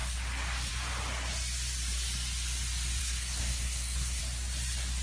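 A steady hiss with a low hum beneath it, growing slightly louder about a second in.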